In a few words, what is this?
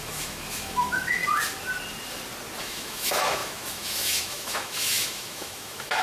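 chirps and knocks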